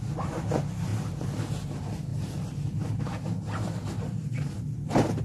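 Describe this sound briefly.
Cotton pillowcase rustling as a pillow is pushed into it and shaken.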